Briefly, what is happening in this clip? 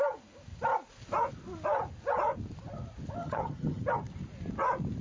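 A dog barking.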